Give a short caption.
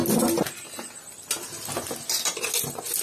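Metal cookware clanking and scraping as thick, oily chilli pickle is tipped out of an aluminium pot and a bowl onto a bamboo winnowing tray.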